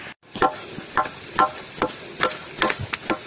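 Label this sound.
saw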